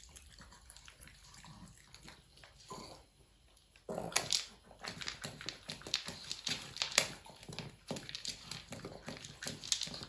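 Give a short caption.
Pug eating from a food bowl on the floor.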